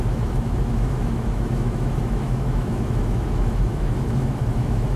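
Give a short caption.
Steady low rumble of a car, with blizzard wind mixed in.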